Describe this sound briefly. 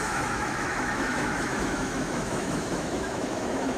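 Freight train passing at close range: a string of diesel locomotives running by with a steady rumble and the rush of wheels on the rails.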